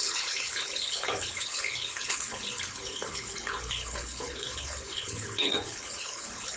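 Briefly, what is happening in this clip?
Chopped shallots and green chillies sizzling in hot oil in a pot while being sautéed: a steady frying hiss with scattered crackles and pops.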